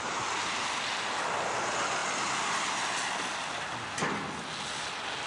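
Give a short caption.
Road traffic passing, several vehicles swelling up and fading away one after another over a faint steady hum.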